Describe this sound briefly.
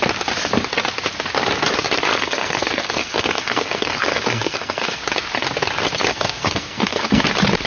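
Steady rain falling, its drops ticking densely on surfaces around the campsite.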